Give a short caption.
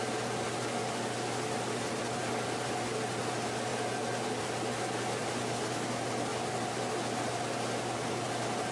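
Mini rice mill machinery running steadily: a constant mechanical hum and rushing noise from the mill's motors and blowers, with no change in pace.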